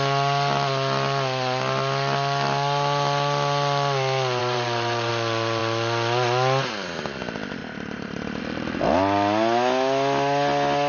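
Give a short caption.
Two-stroke gas pole saw with a 10-inch Oregon bar, its small engine running at full throttle while cutting overhead tree branches.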